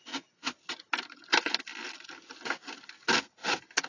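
Irregular clicks, scrapes and crinkles of an action figure's cardboard-and-plastic packaging being handled, with the sharpest click a little before the end.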